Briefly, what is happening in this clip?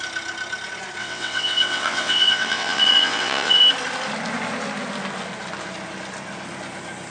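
Cat propane forklift running and manoeuvring, its backup alarm beeping repeatedly in spells while it reverses.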